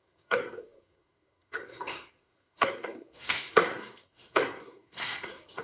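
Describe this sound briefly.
A hand tap cutting threads in the banjo's clamping bolt hole, guided by the mill's chuck and turned in short strokes: a string of irregular metallic creaking, scraping bursts, about eight in all.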